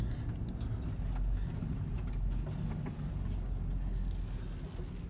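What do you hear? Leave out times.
Cabin sound of a 2018 Toyota 4Runner TRD Off-Road driving slowly: a steady low rumble from its 4.0-litre V6 and the tyres, heard from the driver's seat.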